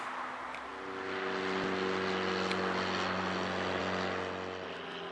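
Light propeller aircraft flying overhead: a steady engine-and-propeller drone that swells about half a second in and eases off with a slight drop in pitch near the end as it passes.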